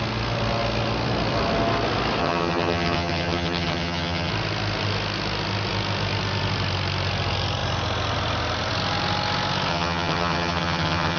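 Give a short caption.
New Holland Ghazi tractor's diesel engine running steadily under heavy load as it hauls a loaded sugarcane trolley.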